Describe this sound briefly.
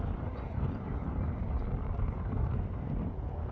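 Steady low rumble of a jet airliner's engines on landing approach, mixed with wind buffeting the microphone.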